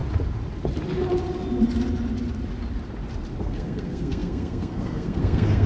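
Library reading-room ambience: a low rumble with scattered soft footsteps on a hard floor, and a faint short tone about one and a half seconds in.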